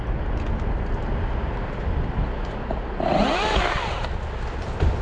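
Milwaukee battery chainsaw revving in a burst of about a second, its pitch wavering, about two and a half seconds in, over the steady low rumble of the crane truck's engine.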